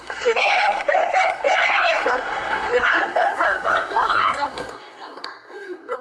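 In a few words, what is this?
laughter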